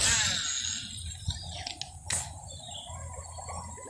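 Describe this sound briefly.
Baitcasting reel during a cast: a sharp click.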